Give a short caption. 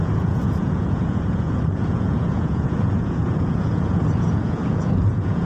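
Car cabin noise while driving: steady engine and road rumble, heard from inside the car.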